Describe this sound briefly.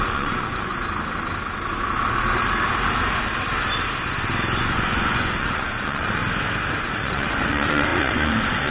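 Riding noise of a Yamaha Jupiter Z CW motorbike in city traffic: a steady hum of engine, wind and surrounding vehicles.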